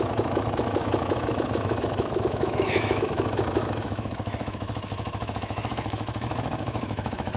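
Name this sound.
dirt bike engine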